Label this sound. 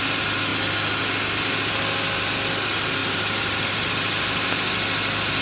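engine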